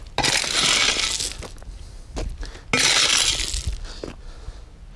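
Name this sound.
footsteps on gravel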